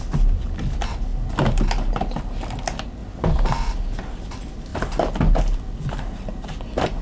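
Shrink-wrapped Tier One baseball card boxes being handled and restacked: scattered light taps and clicks as the boxes knock against each other and the table, the sharpest a little past the middle.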